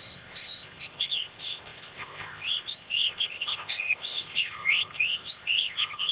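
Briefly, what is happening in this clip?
Dense chorus of many small songbirds chirping and singing in rapid, overlapping notes, with a few short level whistles, over a soft hiss of flowing water.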